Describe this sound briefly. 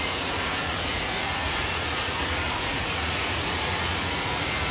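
150-litre stainless-steel double cone blender running, its electric drive giving a steady mechanical hum and whir as the cone turns.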